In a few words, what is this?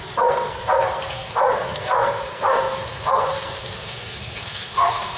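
animal call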